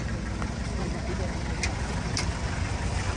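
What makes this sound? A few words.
car engine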